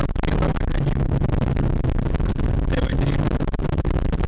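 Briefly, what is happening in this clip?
VAZ 2114's four-cylinder engine running hard, its note rising and falling, heard from inside the cabin, with noise and scattered knocks from the car driving over a rough dirt track.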